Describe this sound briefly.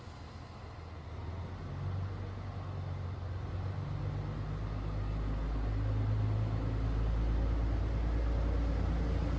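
Chizu Express HOT7000 series diesel express train pulling into the platform.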